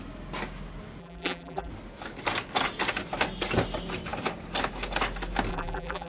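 Rapid, irregular clicking and tapping of a hand tool working over the plastic paper-sensor housing inside an opened HP ink tank printer, as the dusty paper sensor is cleaned. The clicks grow thick about a second in.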